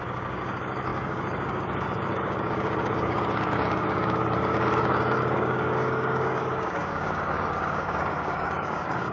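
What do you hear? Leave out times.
Victory Cross Roads motorcycle's big V-twin engine running under way, its pitch stepping up and down with throttle and gear changes.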